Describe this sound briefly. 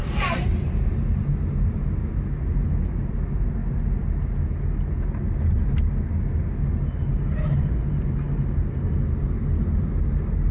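Car driving along a narrow country road, heard inside the cabin: a steady low rumble of engine and tyres.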